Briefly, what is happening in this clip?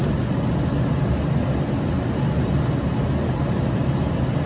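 Rolls-Royce AE 3007 turbofans of an Embraer ERJ-145 regional jet heard from inside the cabin as a steady drone with a strong low hum, the level not changing.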